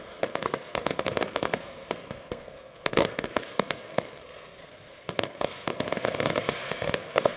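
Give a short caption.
Fireworks display.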